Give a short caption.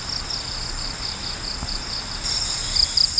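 Evening insect chorus, crickets and similar insects, with a steady high shrilling and repeated bursts of rapid pulsed chirps.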